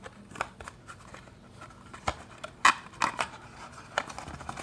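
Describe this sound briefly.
Trading cards and a cardboard deck box being handled: irregular sharp taps, clicks and papery scrapes of card stock and box flaps.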